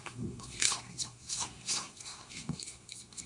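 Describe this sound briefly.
Small dog crunching and chewing a capelin fish treat.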